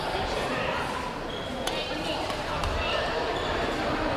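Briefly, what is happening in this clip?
Echoing ambience of a busy gymnasium during badminton play: background chatter of players and spectators, with scattered sharp knocks and thuds from play.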